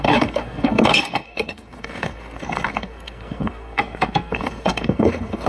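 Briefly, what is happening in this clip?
Small hard objects being handled and shifted about in a trunk: scattered clinks, knocks and rattles.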